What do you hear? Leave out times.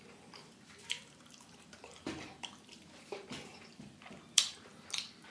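Close-up eating sounds: wet chewing and mouth smacking, with short clicks and squelches of fingers mixing rice and curry on a steel plate.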